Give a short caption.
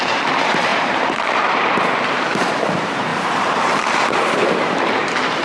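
Ice hockey goalie's skate blades scraping and carving the ice in repeated pushes and stops, about four hissing swells, mixed with the thud of leg pads dropping onto the ice.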